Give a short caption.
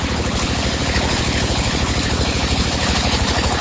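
Homemade table circular saw running steadily with its drive motor, ripping a teak beam.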